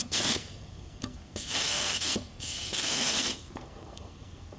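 Compressed air hissing from an Astro locking air chuck on a tire's Schrader valve stem: a short hiss, then two longer ones. The air is escaping around the chuck, a sign that it is not sealing on this valve.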